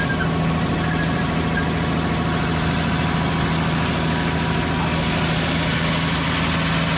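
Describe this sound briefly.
A vehicle engine idling steadily, a low even hum with no change in speed.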